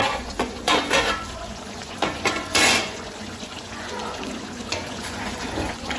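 A flat aluminium plate lid is lifted off a kadai with several metal clatters, then a spatula stirs the simmering chicken curry, scraping and tapping against the pan more quietly.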